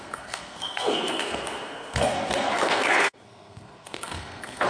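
Table tennis ball clicking off bats and the table during a rally, with a short high squeak about a second in. About two seconds in there is a loud burst of noise from the hall, which cuts off abruptly a second later.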